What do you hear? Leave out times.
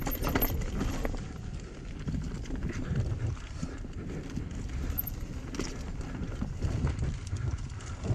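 Mountain bike being ridden over a rough, rocky trail: the tyres, frame and components rattle and knock continually over loose rock, under a steady wind rumble on the camera's microphone.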